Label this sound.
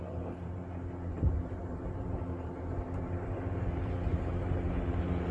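outboard motor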